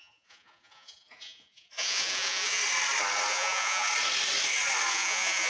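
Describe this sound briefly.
Handheld angle grinder with a diamond blade cutting a marble tile: a loud, steady whine whose pitch wavers as the blade works through the stone.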